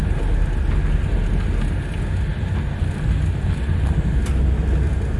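Maruti Suzuki Alto K10 (2011) driving at a steady speed on a paved road, heard from inside the cabin: a steady low engine and tyre rumble.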